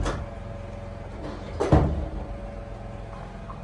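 Two knocks about two seconds apart, a door being shut and handled.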